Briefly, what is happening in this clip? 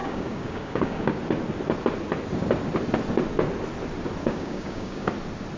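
Distant aerial firework shells bursting.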